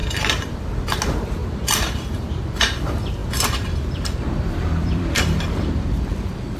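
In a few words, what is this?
garden tool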